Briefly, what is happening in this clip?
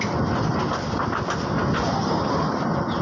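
Bangladesh Railway Chilmari Commuter passenger train running slowly, heard from on board: a steady rumble with irregular sharp clicks and clatter of the wheels on the rails. This is one of the country's worst-kept stretches of track, where trains run at only about 10 to 20 km/h.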